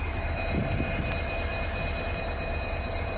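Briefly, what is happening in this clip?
WDP4D diesel-electric locomotive standing with its diesel engine running in a steady low rumble.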